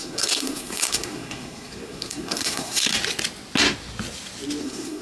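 Baseball trading cards being handled and set down onto stacks: a handful of faint, short slides and taps spread over a few seconds.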